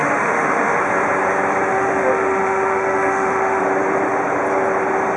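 Boom crane truck's engine running steadily: a constant drone with a few steady tones in it.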